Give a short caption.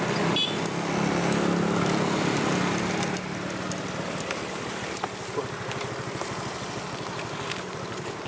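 Motor vehicle travelling along: steady engine and road noise.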